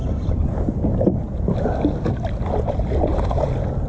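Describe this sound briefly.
Water lapping and slapping against a plastic kayak's hull, with scattered small knocks, over a steady low rumble.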